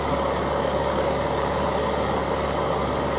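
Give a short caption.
Engine of a small track-mounted auger drill rig running steadily.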